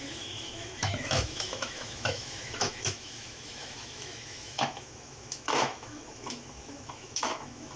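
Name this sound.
blender jar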